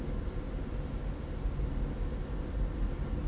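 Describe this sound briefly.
Car driving at speed on an expressway, heard from inside the cabin.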